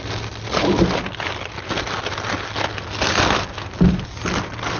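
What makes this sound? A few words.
plastic wrap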